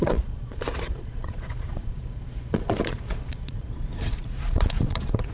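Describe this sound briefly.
Small plastic building-toy pieces handled and sorted by hand: irregular clicks and clacks with bits of rustling.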